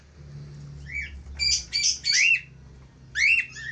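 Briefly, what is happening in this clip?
Cockatiels giving loud, sharp calls, about a dozen in all, each a short note that rises and falls in pitch, over a low steady hum.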